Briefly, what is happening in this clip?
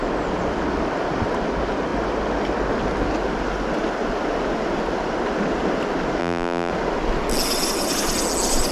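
Shallow stony river flowing with a steady rush.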